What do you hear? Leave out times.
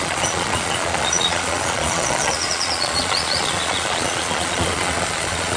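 Large crawler bulldozer working: its diesel engine running under load and its steel tracks clanking and grinding as the blade pushes a pile of dirt, a steady dense rumble throughout.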